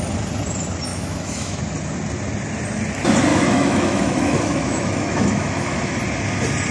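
Diesel bus engine running, with road noise; the sound gets louder about a third of the way in and drops away sharply near the end.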